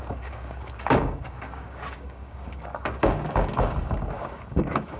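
A loud bang about a second in, like a motorhome's aluminum storage compartment door being shut, followed by a few lighter knocks and steps on gravel over a steady low rumble.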